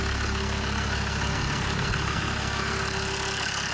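Land Rover Discovery 2's Td5 five-cylinder diesel idling steadily and evenly, with no misfire to be heard after its injector loom was replaced; it sounds quite healthy.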